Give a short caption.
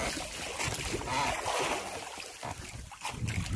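Sea water sloshing against the hull of a small fishing boat.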